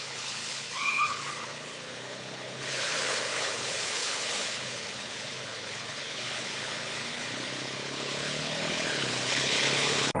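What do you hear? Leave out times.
Four-wheel-drive Honda ATVs running through deep mud puddles, engines droning under the hiss and slosh of water and mud being churned and sprayed.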